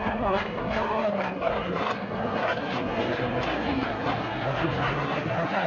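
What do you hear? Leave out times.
An RSAF F-15SG fighter jet's twin jet engines, a loud steady roar with a rapid crackle running through it.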